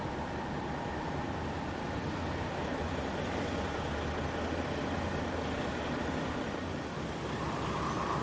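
Fire trucks' diesel engines running with a steady, loud street rumble. A brighter, choppier sound comes in near the end.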